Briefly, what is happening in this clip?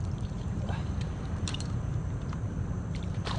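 Water sloshing, splashing and trickling as a mesh fish keep net is handled in and out of the river.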